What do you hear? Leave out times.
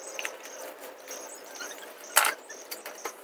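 Thread-seal (PTFE) tape being wound by hand onto the threads of a chrome double water tap.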